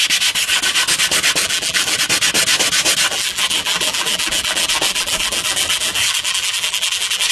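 80-grit sandpaper on a hand block rubbed back and forth over a cured carbon-fibre composite patch, in rapid, even strokes, several a second. It is smoothing down the edges of the patch where it blends into the blade.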